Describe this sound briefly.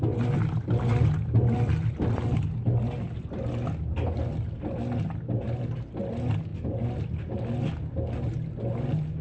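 Consul 16 kg top-load washing machine agitating a sudsy load: a steady low motor hum under the churning and sloshing of water as the agitator works.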